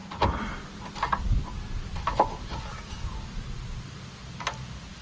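A few light plastic clicks and knocks as a lawn mower's dipstick cap is turned in its filler tube and the dipstick is drawn out to check the oil level.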